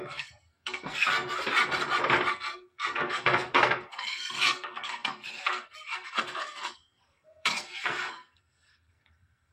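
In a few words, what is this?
spatula scraping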